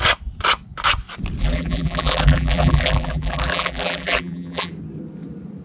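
Sandpaper rubbing over the cut end of a 15 mm metal pipe to take off the burrs. A few short scraping strokes run into a stretch of steady rubbing, with one last sharp stroke near the end.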